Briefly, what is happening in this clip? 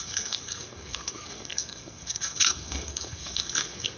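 People biting and crunching crisp snacks, popcorn and fried chips, a run of sharp, irregular crunches with quieter chewing in between.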